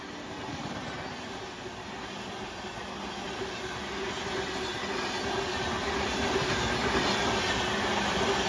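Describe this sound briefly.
Coaches of the Rajdhani Express passing at speed.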